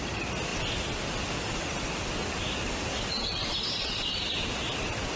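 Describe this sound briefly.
Steady hiss of forest ambience on an outdoor nest-camera microphone, with a faint, steady high tone and several short, high bird calls scattered through.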